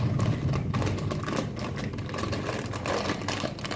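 Plastic instant-noodle packet crinkling and crackling as it is handled, a dense run of fine irregular crackles.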